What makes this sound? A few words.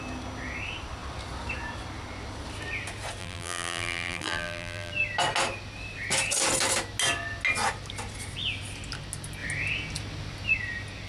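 cutlery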